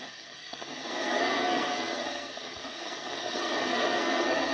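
Static hiss from a Yaesu FT-102 transceiver's receiver on 10-metre FM between transmissions, with a short click near the start and the noise swelling after about a second.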